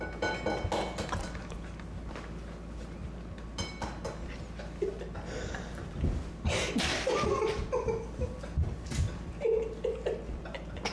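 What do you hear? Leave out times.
Eggs being tapped and cracked by hand against mixing bowls, with light clinks of dishes and bursts of stifled laughter.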